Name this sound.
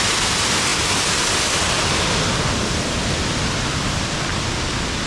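waterfall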